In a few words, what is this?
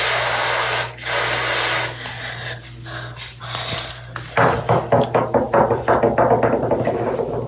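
aerosol spray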